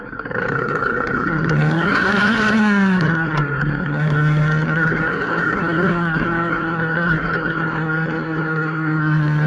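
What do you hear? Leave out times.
A motorcycle engine running in slow traffic.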